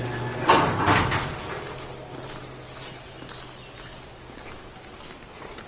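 A door being opened, with a short clatter about a second in, then faint background.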